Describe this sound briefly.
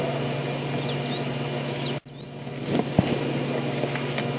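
Game-drive vehicle's engine idling with a steady low hum while small birds chirp with short whistles.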